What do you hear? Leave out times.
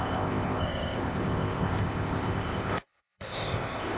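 Pickup truck engine running steadily as it reverses a boat trailer down a ramp.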